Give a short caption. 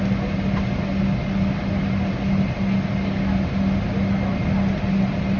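Airliner cabin noise in flight: a steady rush of air and engine drone with a constant low hum.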